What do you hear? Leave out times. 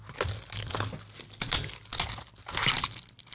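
Clear plastic shrink wrap being torn and crinkled off a sealed trading card box, in short, irregular rips and crackles.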